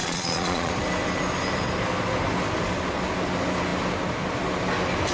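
Heavy diesel site machinery running steadily: a Cat tracked excavator's engine working as the machine swings its arm round.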